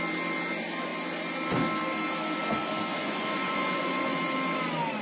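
Electric mixer whipping egg whites for meringue, running at a steady high speed with a really loud motor whine. A knock comes about one and a half seconds in. Near the end the whine falls away in pitch as the mixer is switched off and spins down.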